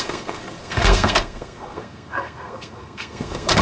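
A door being handled: a knock-like thud about a second in, faint clicks and rustles, then a second sharp thud as the door opens just before the end.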